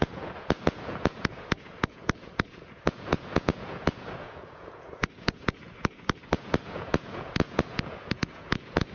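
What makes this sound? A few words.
fireworks battery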